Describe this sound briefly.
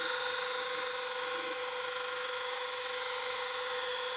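Dick bench grinder running steadily with a cleaver's edge held against its spinning felt polishing wheel: a constant motor whine with an even hiss over it.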